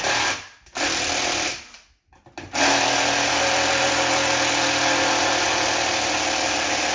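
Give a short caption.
Cordless drill boring pilot holes through a wooden cabinet drawer front, run in repeated bursts that start and stop abruptly, the motor pitch rising and falling with the trigger.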